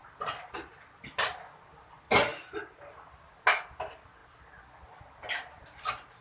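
A spatula scraping and knocking against a pan on the stove during stirring: about eight short, separate scrapes at an uneven pace, the loudest a little under halfway through.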